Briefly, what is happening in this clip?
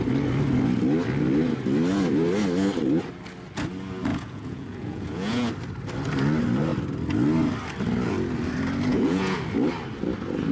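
Enduro dirt bike engine heard up close from the bike itself, revving up and down over and over as the throttle is worked through the track's obstacles.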